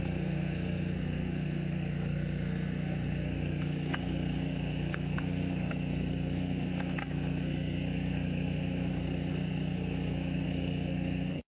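An engine idling steadily, a constant low drone with a few faint ticks over it, cutting off suddenly near the end.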